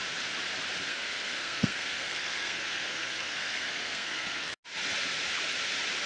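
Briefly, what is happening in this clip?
Heavy rain falling steadily on palm trees, foliage and ground, a constant hiss.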